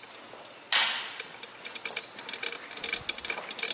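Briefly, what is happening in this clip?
A wooden balcony door being opened.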